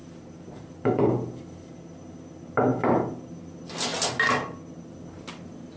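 Wooden boards knocked down onto a wooden workbench: one hollow knock about a second in and two more close together near three seconds. A lighter, brighter clatter follows as a thin wooden dowel is handled on the bench.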